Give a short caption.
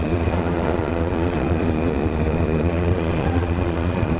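New York City subway train running on the tracks below, heard up through a street grating.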